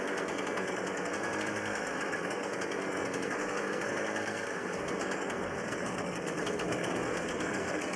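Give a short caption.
1984 Honda Odyssey's air-cooled single-cylinder two-stroke engine idling steadily after a cold start. The owner wonders whether it is running lean.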